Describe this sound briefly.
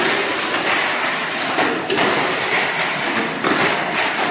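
Tamiya Mini 4WD car on an SFM chassis running laps of a plastic track: the steady whirr of its small electric motor and gears, with frequent clatters as it knocks along the track walls.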